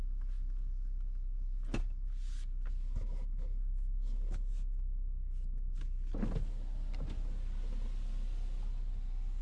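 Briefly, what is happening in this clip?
Range Rover idling with a steady low hum heard from inside the cabin, under a series of sharp clicks and knocks from the interior controls and seat being worked.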